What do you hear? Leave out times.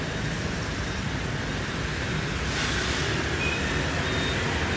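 Street traffic: motorbikes passing and a sleeper coach's engine running, a steady low rumble.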